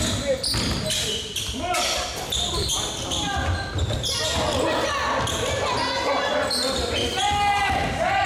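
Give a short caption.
Basketball bouncing on a gym floor during a game, amid many overlapping voices of players and spectators in a large hall.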